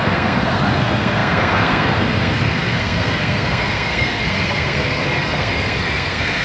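Jet airliner engines on the runway, heard at a distance: a steady low rumble with a faint high whine that becomes clearer about halfway through.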